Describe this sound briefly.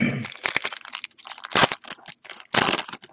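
Trading cards and a pack wrapper handled by hand.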